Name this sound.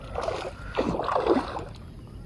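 water splash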